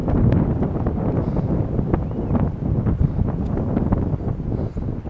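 Wind buffeting the microphone: a loud, uneven rumble with frequent short gusts.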